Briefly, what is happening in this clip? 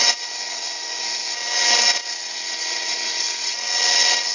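Benchtop belt sander running with a steady motor whine while the steel blade of an antique meat cleaver is pressed onto the moving sanding belt.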